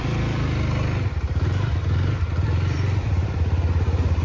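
TVS Apache RTR 160 4V's single-cylinder engine running as the motorcycle pulls away at low speed, its note easing briefly about a second in before steadying again. The rider judges the engine to sound fine after its crash repair.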